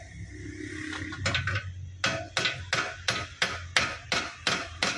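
Claw hammer striking an aluminium bracket clamped in a steel bench vise, bending it. A few light taps come first, then steady blows about three a second from around two seconds in, each a sharp metallic knock with a short ring.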